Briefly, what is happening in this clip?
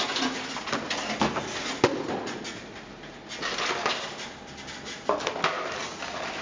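Hard lumps of gum arabic clattering and knocking irregularly on the steel hopper and chutes of an Akyurek Sorturk C-4+ optical colour sorter.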